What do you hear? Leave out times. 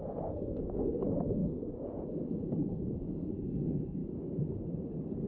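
Rushing whitewater of a river rapid around a kayak running it: a steady, dull roar of breaking water and splashing, heavy in the lows with little hiss on top.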